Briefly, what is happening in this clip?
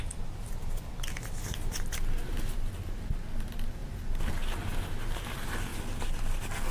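Handling noise from beading supplies being worked by hand.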